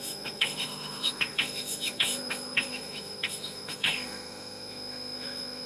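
Chalk tapping and clicking on a blackboard as words are written: about a dozen short sharp taps, the loudest about three and a half seconds in, after which they stop. A steady electrical hum runs underneath.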